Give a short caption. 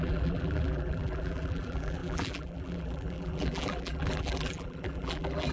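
Pickup truck engine idling with a steady low hum.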